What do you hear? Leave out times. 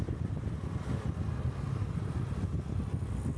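Honda Cub 125 cc single-cylinder motorcycle engine running under way, with wind rushing over the microphone.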